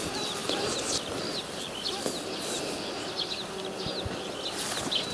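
Small birds chirping faintly: short high calls, each a quick hooked glide, repeating a few times a second over a faint background hiss.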